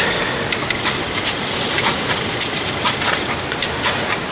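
Small brush scrubbing softened glue residue off a plastic tablet frame: faint, irregular scratchy strokes and light ticks.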